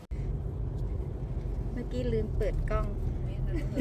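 Steady low road rumble inside a moving car's cabin. It comes in abruptly a moment after a quieter indoor hum, and people's voices join about two seconds in.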